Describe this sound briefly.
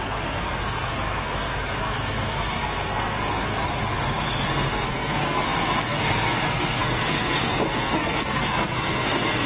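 TransPennine Express Class 68 diesel-electric locomotive propelling a rake of coaches through the station. A steady diesel engine hum runs under wheel and rail noise.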